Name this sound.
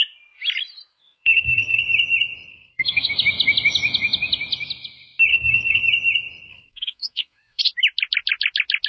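bird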